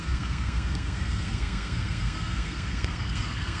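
Motor vehicle engine running with a steady low rumble.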